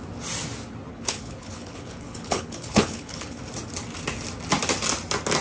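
Plastic packaging being handled and cut with scissors: crinkling plastic bags with scattered sharp clicks and snips, coming faster near the end.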